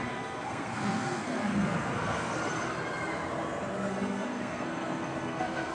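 Loud, steady background ambience of a busy exhibition hall: a dense wash of noise and hum with indistinct voices mixed in.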